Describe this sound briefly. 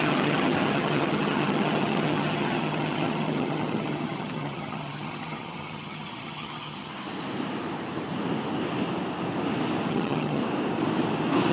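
Trains crossing a steel railway bridge.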